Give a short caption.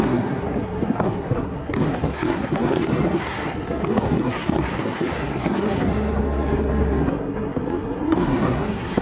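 A 500-gram consumer fireworks cake firing its 2-inch shells: repeated sharp bangs of shells bursting.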